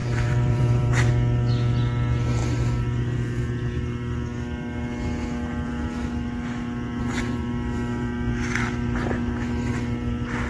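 Steady low electrical mains hum with many overtones, and a few faint knocks here and there.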